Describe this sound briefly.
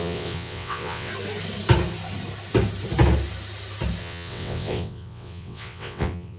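Used cat litter poured out of a tilted plastic litter tray.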